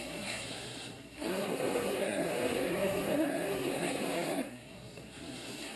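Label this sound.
cutting torch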